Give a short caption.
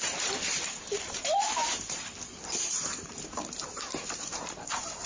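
Clear plastic shrink wrap being peeled and crinkled off a large hard plastic toy egg, an irregular crackling.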